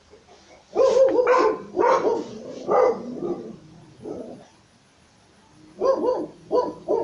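Sarplaninac puppy barking in play: a quick run of short barks, then a few more about five and a half seconds in.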